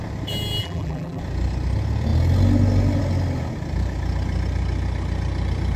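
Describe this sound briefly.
JCB backhoe loader's diesel engine running and revving up as it works the hydraulics.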